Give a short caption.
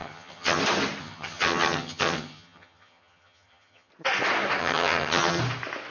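Kalashnikov-type assault rifle fired at close range, echoing.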